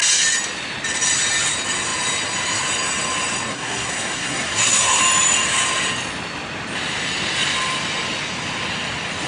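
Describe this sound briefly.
Freight train cars rolling past on steel wheels, with a constant rolling clatter and steady high-pitched wheel squeal in several tones.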